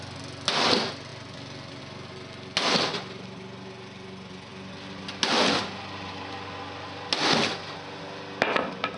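A hammer striking the metal casing of a portable electric heater, five heavy blows about two seconds apart, each with a brief clatter after it. A steady motor hum runs underneath.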